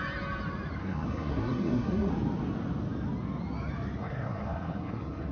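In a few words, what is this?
roller coaster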